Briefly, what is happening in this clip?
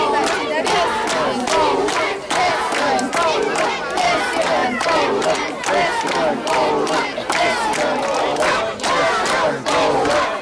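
A crowd of schoolchildren shouting together, loud and unbroken, with many voices overlapping.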